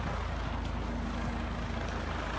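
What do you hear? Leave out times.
Helicopter running close by: a loud, steady rotor and engine noise with a fine, rapid low beat.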